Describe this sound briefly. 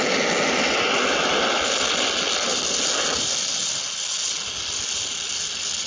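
Oxy-acetylene welding torch flame hissing steadily while fusion-welding steel plate with a filler rod.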